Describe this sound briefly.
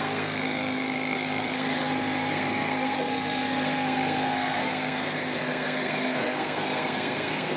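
Small 12-volt DC water pump of an automatic egg washer running steadily, a constant hum with a few held tones under a hiss of water jets spraying over the brush rollers.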